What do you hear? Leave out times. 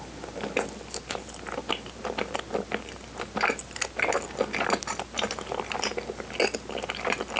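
Close-miked chewing of soft, sticky kinako-coated cinnamon chigiri mochi: a dense run of small, sharp, wet mouth clicks.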